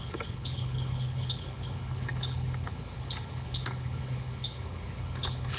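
Small clicks and rustles of plastic blister-pack toy car cards being handled, over a steady low hum. A louder brief rustle comes near the end.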